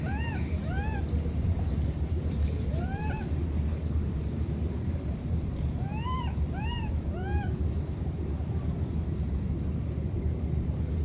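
Baby macaque crying: short squealing calls that rise and fall in pitch, coming in runs of three or four with pauses between, over a steady low rumble.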